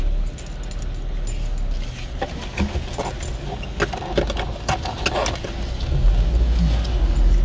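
Light metallic jingling in short scattered bursts, mostly in the middle, over the steady low rumble of a car cabin on the move; the rumble grows louder near the end.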